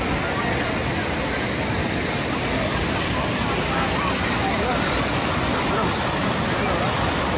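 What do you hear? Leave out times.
Steady rush of a small waterfall and a river running over rocks, the water noise unbroken throughout.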